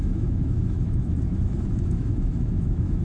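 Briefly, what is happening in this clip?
Steady low rumble inside an airliner cabin as the jet rolls along the runway: engine noise and the wheels on the pavement, heard through the fuselage.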